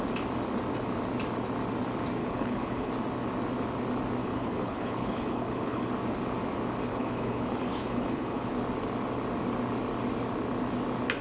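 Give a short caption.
Metal spoon clinking against a saucepan of boiling chicken.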